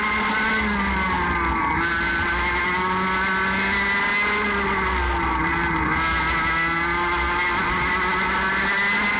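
60cc two-stroke mini kart engine running at high revs, heard onboard. Its pitch drops twice as the kart slows for corners, about one and a half seconds in and again near the middle, then climbs back as it accelerates out.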